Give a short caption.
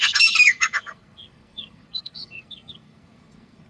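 A pair of grey francolins calling.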